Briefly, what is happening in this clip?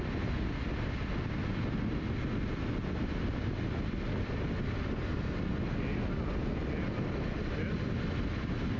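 Yamaha Ténéré 700's 689 cc parallel-twin engine running at a steady road cruise, with no revving or gear changes. Wind noise on the microphone is mixed in.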